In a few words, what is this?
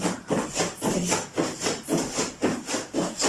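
footfalls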